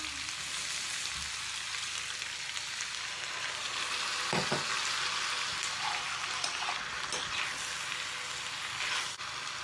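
Shredded chicken and diced onion sizzling steadily in a hot nonstick frying pan, stirred with a metal spoon that scrapes and knocks against the pan a few times around the middle.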